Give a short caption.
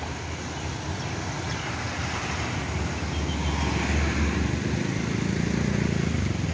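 Road traffic with a steady low rumble; a motor vehicle passes.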